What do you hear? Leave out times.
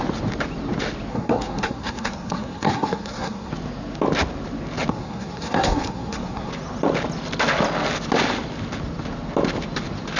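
Tennis racket strings striking the ball in a groundstroke rally.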